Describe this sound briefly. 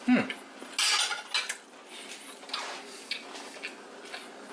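Metal fork and knife scraping and clattering on a plate.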